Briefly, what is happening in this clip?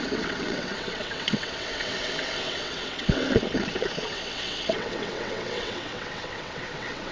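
Scuba diver's regulator breathing underwater.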